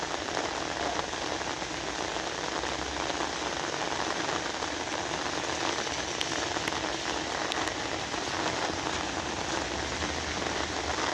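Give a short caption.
Steady, even rainfall, a continuous hiss of falling drops.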